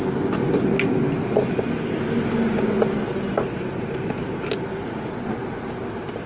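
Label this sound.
room tone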